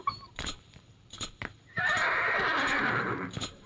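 A loud, rough, animal-like call about two seconds in, lasting about a second and a half and fading out, over a series of scattered sharp knocks.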